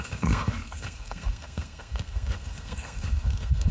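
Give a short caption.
A ridden horse's hooves thudding dully in the soft sand of an arena as it trots.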